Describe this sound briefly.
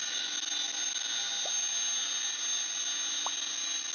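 Turbine engines of a CH-47 Chinook running on a carrier flight deck: a steady high-pitched whine over a loud rushing noise.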